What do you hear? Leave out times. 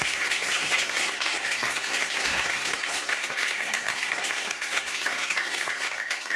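Audience applauding steadily.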